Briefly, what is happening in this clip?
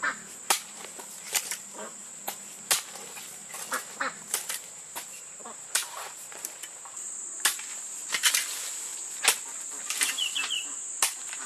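Irregular sharp knocks and clicks.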